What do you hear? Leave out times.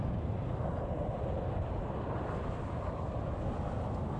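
Airbus A321neo's Pratt & Whitney geared-turbofan engines running at low taxi power, a steady low hum, with wind buffeting the microphone.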